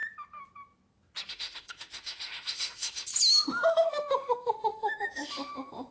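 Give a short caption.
A pet cockatiel and green-cheeked conure calling.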